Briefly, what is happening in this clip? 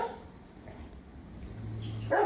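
A dog barking: about a dozen short barks in runs of one to four.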